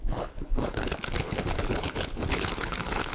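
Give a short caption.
Close-up crunching and chewing of crisp Balaji chips, with plastic snack packets crinkling.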